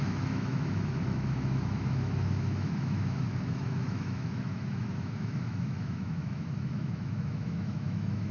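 Steady low rumble of road traffic, the continuous hum of many cars on a city freeway.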